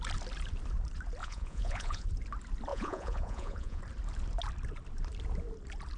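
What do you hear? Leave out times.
Water splashing and dripping around a paddled inflatable kayak, with the lake's choppy water lapping at the hull and a low wind rumble on the microphone.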